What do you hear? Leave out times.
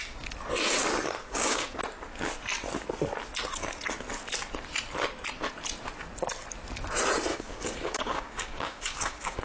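Close-miked eating of spicy skewered food: a steady run of sharp, wet biting and chewing clicks.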